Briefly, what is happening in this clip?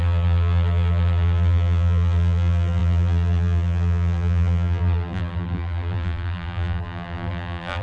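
Massey Ferguson 245 tractor engine running steadily while towing a square baler.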